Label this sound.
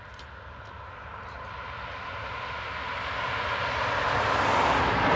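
vehicle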